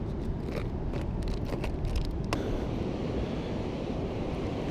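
Footsteps on sand, a few sharp scuffs in the first couple of seconds, over a steady low rumble of wind on the microphone and surf.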